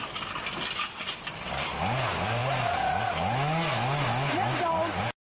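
Rattle and clatter of a horse-drawn logging forecart, with a log dragging over the forest floor behind it. From about two seconds in, a man's voice calls out over it in rising-and-falling calls. The sound cuts off suddenly near the end.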